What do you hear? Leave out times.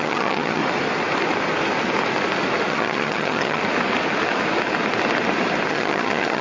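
Steady hiss of rain pattering on the surroundings, mixed with bacon sizzling in a lidded frying pan and a river running.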